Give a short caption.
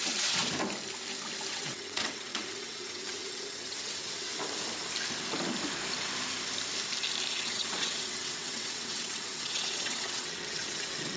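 Tap water running into a stainless steel sink while apples are rubbed and rinsed under the stream, over a steady low hum.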